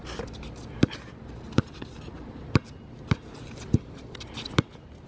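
Basketball being dribbled on a hard outdoor court: six sharp bounces, each well under a second after the last, at an uneven pace.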